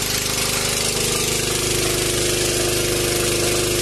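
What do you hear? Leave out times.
DEKES DH3800 gasoline generator engine running under a load of about 2,700–2,800 watts and not sounding good.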